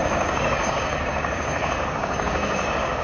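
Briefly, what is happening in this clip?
Mil Mi-2 helicopter in low flight: the high, steady whine of its twin turboshaft engines over the continuous chop of the main rotor.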